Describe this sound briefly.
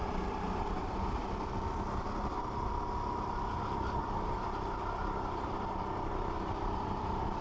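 Go-kart engine running at racing speed, heard from on board.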